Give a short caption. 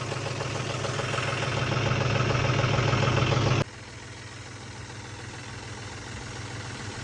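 John Deere 5105 tractor's three-cylinder diesel engine working under load as it hauls a loaded trolley up over a heap of bricks, growing louder as it pulls.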